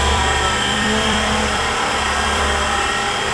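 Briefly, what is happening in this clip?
E-flite SR120 micro electric RC helicopter flying in a Bell 412 scale fuselage: a steady electric motor whine and rotor buzz, its pitch wavering up and down as the throttle and tail rotor are worked.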